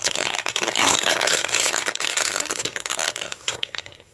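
Crinkling of a plastic Lego minifigure blind bag being handled and rummaged through for a missing part, a dense crackle that eases off near the end.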